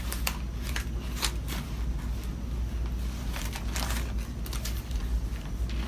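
Paper pages being leafed through: soft rustling and crinkling with a few brief, sharper page flicks.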